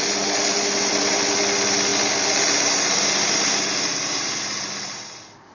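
Wood lathe running with a turning tool cutting the spinning wood: a steady motor hum under a loud hiss of cutting. The sound cuts off suddenly near the end.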